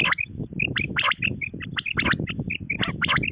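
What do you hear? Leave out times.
Quail calling: runs of short, sharp chirping notes repeated over and over.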